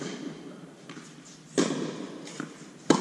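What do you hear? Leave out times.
Tennis balls struck by rackets strung with Signum Pro Firestorm strings during a rally.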